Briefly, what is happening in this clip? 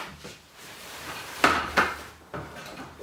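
Metal frame of a collapsible folding wagon clicking, clattering and clanking as it is folded up.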